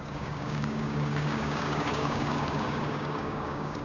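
Street traffic ambience: a steady car engine hum with road noise.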